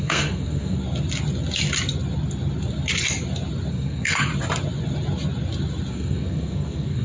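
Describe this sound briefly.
About six short, sharp knocks and clicks of kitchen containers and utensils being handled on a counter, over a steady low hum.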